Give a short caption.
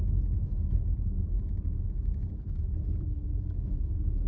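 Car driving through town, heard from inside the cabin: a steady low rumble of engine and tyre noise, with a faint engine tone that rises and falls as the car speeds up and slows.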